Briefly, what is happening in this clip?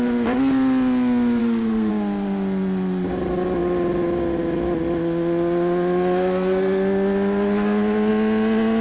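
Yamaha YZF-R6's inline-four engine through an SC-Project exhaust, heard from on the bike: the note falls off as the throttle closes, holds at a steady cruise with a couple of brief dips.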